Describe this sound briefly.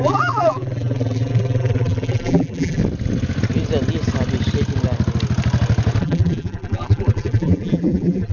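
Small motorcycle engine running as the bike is ridden, with voices over it.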